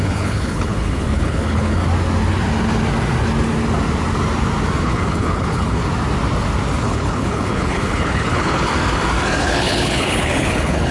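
Outdoor city ambience: a steady low rumble of traffic with faint voices of passers-by, the chatter growing a little clearer near the end.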